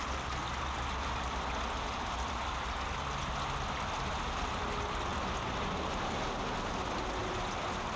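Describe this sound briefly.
Small brook running and trickling through a blockage of logs and litter.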